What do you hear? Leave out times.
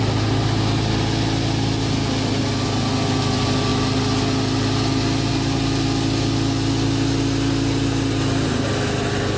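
FIAT 640 tractor's diesel engine running steadily under load as it drives a wheat thresher, with the thresher's drum and fan whirring while straw is fed through. The engine note dips slightly in pitch now and then as the load changes.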